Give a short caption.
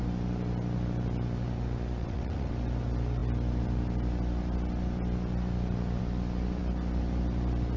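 Steady electrical hum with tape hiss on an analog videotape transfer.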